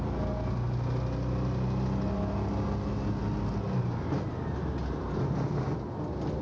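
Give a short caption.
Highway coach bus heard from inside the passenger cabin while cruising: a steady engine and road drone whose engine tones drift in pitch.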